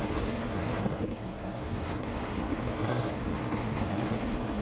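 Freight train boxcars rolling past: a steady noise of steel wheels running on the rails.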